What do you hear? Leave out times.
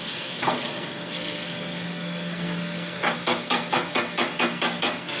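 Tools working a large piece of wood: steady rubbing and rasping over a low hum, broken by several short runs of rapid sharp taps.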